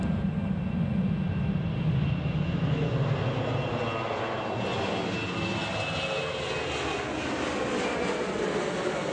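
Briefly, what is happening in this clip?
Jet airliner's engines: a steady whine.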